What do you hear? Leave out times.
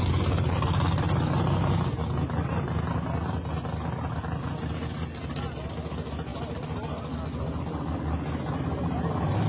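Loud, steady low rumble of race-car engines running nearby, with people talking and calling out over it.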